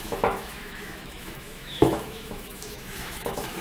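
Fingers creaming butter with salt and oil in a steel mixing bowl: soft squelching and smearing, with a sharp knock against the bowl about two seconds in.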